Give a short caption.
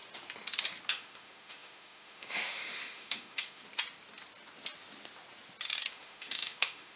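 Ratchet clicking in short bursts as a mechanic snugs up the cylinder head bolts on a Polaris 500 ATV engine before torquing them.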